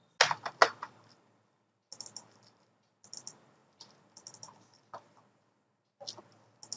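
Computer mouse clicking: a few louder clicks about half a second in, then faint scattered clicks in pairs and small clusters.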